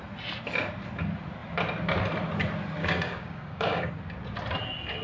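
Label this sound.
plastic parts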